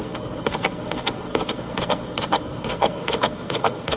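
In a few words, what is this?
circuit board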